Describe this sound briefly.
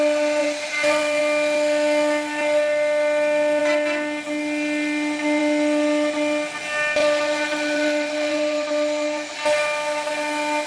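CNC router spindle cutting a wooden door panel: a steady, high-pitched whine with the rasp of the bit chewing through the wood. It breaks off briefly a few times.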